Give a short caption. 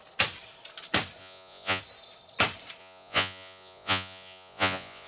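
Bamboo stems being chopped with a blade.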